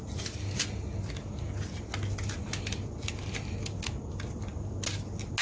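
Scattered small clicks and taps of hand tools and the plastic shell of a DJI Spark remote controller being handled and prised apart, with one sharper click about five seconds in. A steady low hum runs underneath.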